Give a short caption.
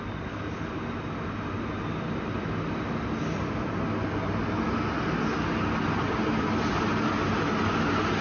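Alstom NS-16 rubber-tyred metro train passing through a station without stopping.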